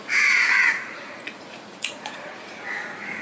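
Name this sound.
crow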